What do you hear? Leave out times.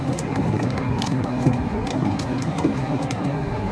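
Steady road and engine noise heard inside a car driving on a wet road, with rain ticking on the windshield and roof.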